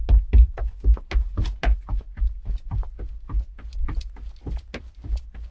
Running on a carpet over wood floor
carpet, fast, floor, footsteps, run, running, shoes, sneakers, steps, wood